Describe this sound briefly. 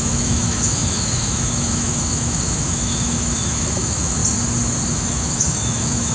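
A chorus of insects in the trees, making a steady high-pitched drone, with a few short higher chirps on top.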